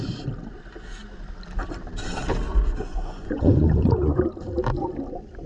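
Scuba regulator breathing heard underwater: short hissing inhalations near the start and about one and a half seconds in, then a long burble of exhaled bubbles around three and a half seconds in.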